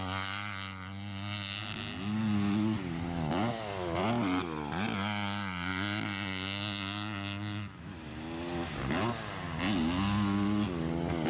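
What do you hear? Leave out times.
Motocross dirt bike engine revving up and down over and over as the throttle is opened and shut through jumps and corners, with a couple of brief lulls.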